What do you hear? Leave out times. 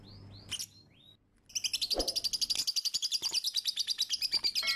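Small birds chirping.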